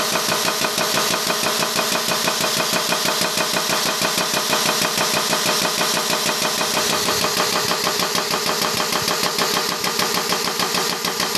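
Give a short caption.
A 20-ton air-over-hydraulic bottle jack's air-driven pump runs in a rapid, even pulsing as the press ram pushes a cold, stuck shaft out of a cast-iron flat belt pulley hub.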